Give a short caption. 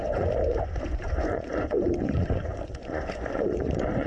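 Muffled underwater gurgling and sloshing of water around a submerged camera, rising and falling in irregular surges.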